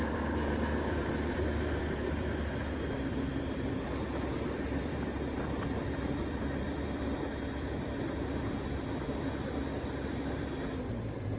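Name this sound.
ATV engine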